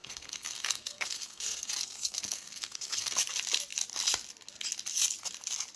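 Foil wrapper of a Topps baseball card pack being pulled open and crinkled by hand: a dense, continuous run of sharp, high-pitched crinkles and clicks.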